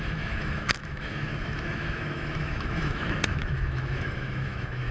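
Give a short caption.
Snowmobile engine running at a steady cruise while being ridden.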